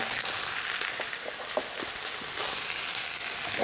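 Seared leg of lamb and chopped vegetables sizzling steadily in rendered fat in a hot 12-litre stainless-steel pot, with a few faint ticks.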